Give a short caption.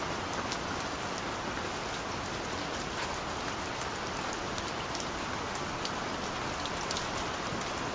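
Steady rain falling: a constant hiss with many small drop ticks scattered through it, and a few louder single drop hits standing out.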